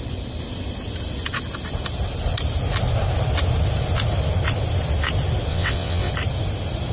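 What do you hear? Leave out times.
A steady, high-pitched insect chorus, with two runs of sharp, irregular taps from a knife chopping green chillies and coriander on a stone slab.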